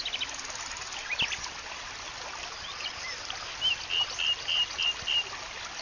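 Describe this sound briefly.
Steady outdoor rushing like running water, with birds calling over it.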